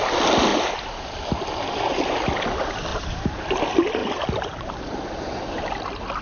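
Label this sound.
sea waves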